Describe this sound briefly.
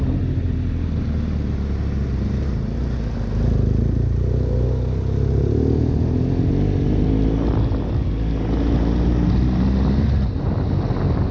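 A motor engine running steadily, its note wavering up and down a little as its speed changes.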